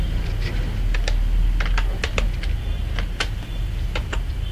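Typing on a computer keyboard: separate key clicks at an uneven pace of a few a second, over a low steady hum.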